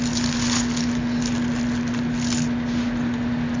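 Costume jewelry, glass beads and metal chains, rattling and clinking softly as hands rummage through a heap of it, in two brief spells. A steady low hum runs underneath.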